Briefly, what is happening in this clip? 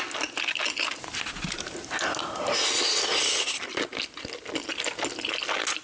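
Close-miked mouth sounds of a person eating soup dumplings: biting and chewing the soft wrappers, with wet smacking and many sharp clicks.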